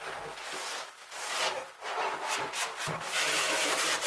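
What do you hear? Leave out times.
Hands rubbing and pressing EVA foam mats into place against plywood: irregular scraping and rustling.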